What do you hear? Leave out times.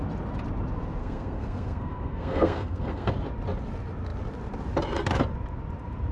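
Terracotta roof tiles clacking and knocking against each other as they are lifted off a stack in a pickup truck bed.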